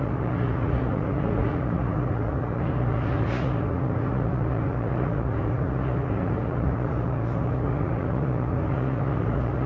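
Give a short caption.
Steady low hum of room background noise, with a few faint short clicks.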